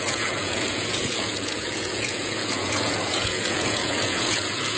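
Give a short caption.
Shark vacuum cleaner running steadily on suction through its crevice tool. Frequent small clicks and rattles come through as bits of debris are sucked off the carpet.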